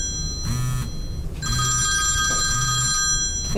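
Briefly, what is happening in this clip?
Telephone ringing.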